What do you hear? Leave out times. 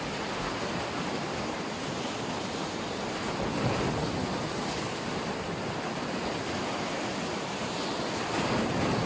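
Black Sea waves washing onto the shore, a steady rushing that swells louder now and then as a wave breaks.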